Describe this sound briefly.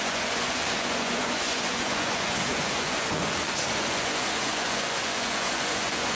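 Steady hissing room noise in a classroom.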